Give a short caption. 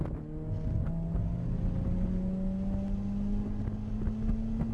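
Toyota 86's flat-four engine under acceleration, heard from inside the cabin.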